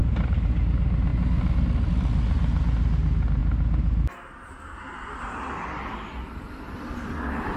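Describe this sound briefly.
Harley-Davidson Electra Glide's V-twin engine running steadily, the motorcycle riding through city traffic, heard as a loud low rumble.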